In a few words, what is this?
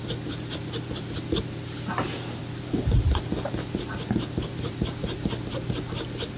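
pencil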